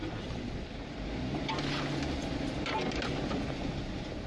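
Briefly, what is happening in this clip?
Cab noise of a 4x4 driving slowly over a rutted dirt track: a steady engine hum and tyre noise with frequent rattles and clunks as it bumps through the ruts.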